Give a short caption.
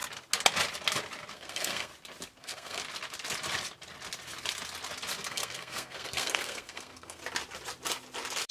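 Clear plastic zip-top bag crinkling and rustling as it is handled and the proofed bread-dough balls are taken out of it, with many small irregular crackles throughout.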